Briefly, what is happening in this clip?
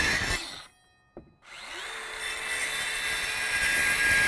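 DeWalt Atomic 20V 4-1/2-inch cordless circular saw cutting through MDF in three passes.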